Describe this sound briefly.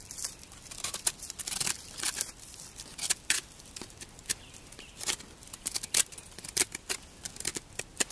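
Knife whittling a thick slab of pine bark: short, irregular cutting and scraping strokes as chips are shaved off.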